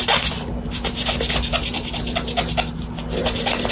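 Quick, faint scrubbing strokes of a small cleaning brush against a Glock 19 pistol part during cleaning, loudest in the first half second.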